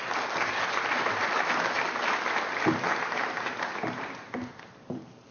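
Audience applauding, starting at once and dying away after about four seconds, with a single sharp knock near the end.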